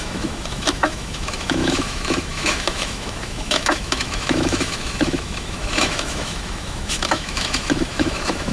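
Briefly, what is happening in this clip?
Pittsburgh 3-ton low-profile hydraulic floor jack being pumped by its long handle under the weight of a large rock.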